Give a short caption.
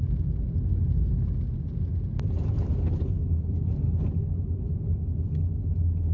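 Steady road noise inside the cabin of a Honda N-VAN kei van driving on a wet road: a low engine and drivetrain rumble with tyre hiss over it, and a few brief louder swells.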